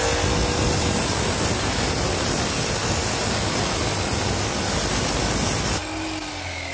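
DeWalt sliding miter saw, tilted to 45°, cutting through wood molding: motor running at full speed and the blade cutting steadily for about six seconds. Then the cut ends suddenly and a quieter whir remains as the blade winds down.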